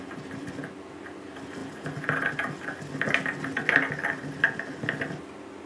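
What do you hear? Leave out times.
Stone pestle stirring and pressing a liquid chili-lime dressing in a granite mortar to dissolve the coconut sugar: faint, irregular soft taps and wet squelches.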